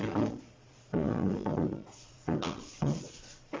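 A sharp thump about a second in, then a few lighter knocks, as a painted lion figure is handled and lifted off a work table.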